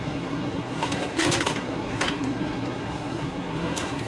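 Sony SLV-N71 VHS VCR taking in a cassette: a quick cluster of clicks and clatter from the loading mechanism about one and a half seconds in, then one more click a little after two seconds, over a steady low hum.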